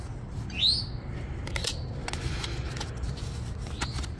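A small bird chirps once, briefly and falling in pitch, about a second in, and more faintly near the end. Between the chirps come a few sharp clicks of stiff cardboard baseball cards being flipped by hand, the loudest about two seconds in, over a steady low rumble.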